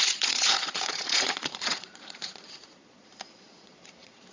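Yu-Gi-Oh booster pack's foil wrapper crinkling and tearing as it is ripped open, loud for about the first two seconds. It then fades to faint rustling as the cards are slid out, with one light click.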